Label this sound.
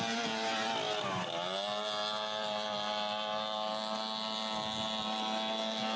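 outboard motor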